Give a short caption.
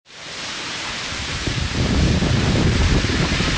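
A steady rushing noise with no tune or rhythm.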